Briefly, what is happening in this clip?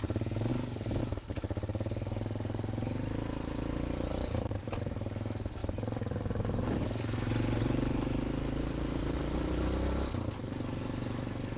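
Italika DM150 motorcycle's single-cylinder engine, heard from the bike. It pulses evenly at low revs.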